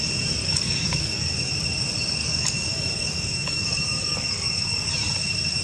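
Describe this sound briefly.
Steady high-pitched insect drone holding two pitches, over a constant low rumble, with a few faint clicks and chirps.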